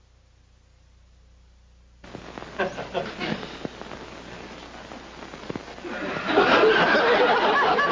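A low steady hum, then about two seconds in a crowd of many voices starts chattering and chuckling, getting much louder and denser about six and a half seconds in.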